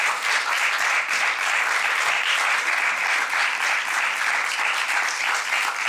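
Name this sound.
audience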